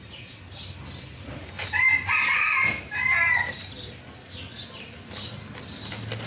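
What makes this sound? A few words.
chick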